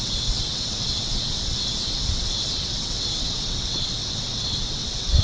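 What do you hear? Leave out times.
Steady, high-pitched chorus of insects chirring without a break.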